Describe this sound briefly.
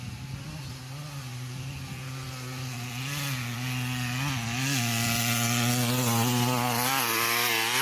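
Goped GSR40 gas scooter's small two-stroke engine running under a varying throttle, pitch wavering.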